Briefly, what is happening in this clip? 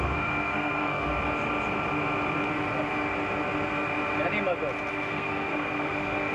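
Steady mechanical hum of fans or machinery, carrying several held tones, under faint indistinct voices.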